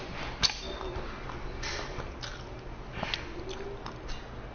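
Close-up chewing of a stuffed bun, with irregular sharp, wet mouth clicks and smacks.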